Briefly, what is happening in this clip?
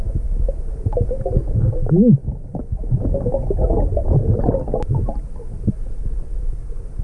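Muffled underwater rumbling and gurgling, with the bubbling of a diver's exhaled breath from a hookah regulator.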